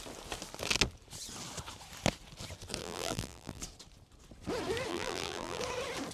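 Footsteps and rustling in dry leaves, then the zipper of a nylon tent door being pulled open, a ragged buzz lasting about two seconds near the end.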